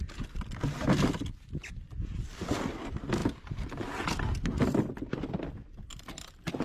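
Particleboard furniture panels and cardboard being pulled about and shoved aside on a pile of junk: a busy run of wooden knocks, thuds and scrapes with some rustling.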